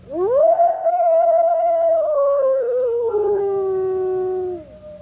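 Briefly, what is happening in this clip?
Wolves howling.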